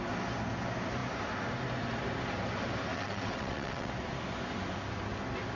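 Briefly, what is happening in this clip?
Diesel engine of a Routemaster double-decker bus running as it drives past, over steady city traffic.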